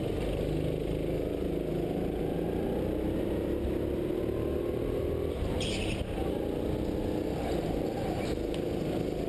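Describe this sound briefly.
Rental go-kart engine running hard from on board, its pitch rising and falling as the kart accelerates out of corners and slows into them.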